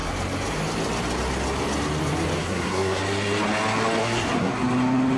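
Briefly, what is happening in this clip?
Tosaden streetcar running on its rails, its electric traction motors giving a whine that rises slowly in pitch as the tram gathers speed, over a low rumble.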